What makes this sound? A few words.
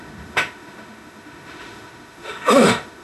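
cough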